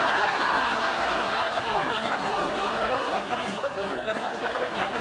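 Studio audience laughing, a steady wave of laughter that eases a little in the second half.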